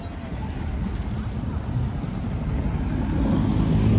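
City street traffic: a tram passing and the rumble of motor vehicles. A low engine hum grows louder near the end.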